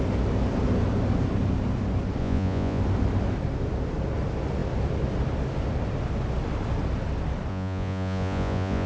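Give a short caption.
Steady sea and wind noise, a wash of waves with wind on the microphone, over a low steady hum.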